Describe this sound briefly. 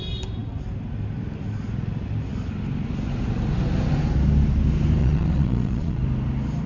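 Street traffic noise.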